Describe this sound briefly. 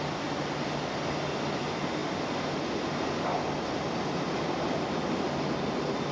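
JR East KiHa 40 series diesel railcar pulling away, its engine running and wheels on the rails.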